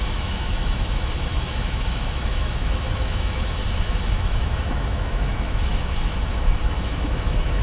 Scheepmakersstraat, Den Haag - gas kasten
hissing from gas cabinets. passing cars and trains. Soundfield Mic (ORTF decode from Bformat) Binckhorst Mapping Project
The Hague Center, The Netherlands, 28 February